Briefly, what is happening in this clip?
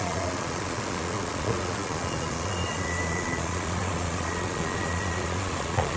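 Interior running noise of a New Shuttle 2000-series rubber-tyred people-mover car cruising along its guideway: a steady rumble with faint high whining tones that come and go.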